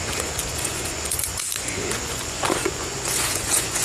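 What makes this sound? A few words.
twigs snapping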